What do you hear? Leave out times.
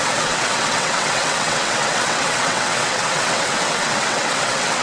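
Small mountain-stream waterfall: water spilling over rock ledges and splashing into a pool, a steady, even rush heavy in the upper range.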